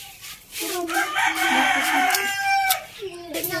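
A rooster crowing once, one long call of about two seconds starting about a second in.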